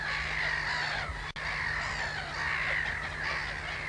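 A gull colony calling in alarm, many birds' harsh cries overlapping without a break: the colony is agitated by a raptor hunting for its eggs or young. The sound drops out for an instant about one and a half seconds in.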